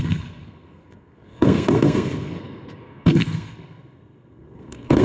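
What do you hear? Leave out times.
Multi-shot fireworks finale cakes firing overhead: sharp booms in clusters of about three.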